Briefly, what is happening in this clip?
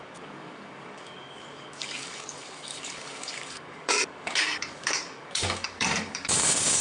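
Kitchen cooking sounds around an aluminium pressure cooker on a gas stove.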